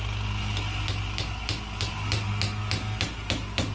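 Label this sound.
hammer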